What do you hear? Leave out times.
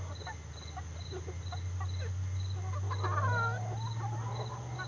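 A flock of chickens clucking softly while foraging.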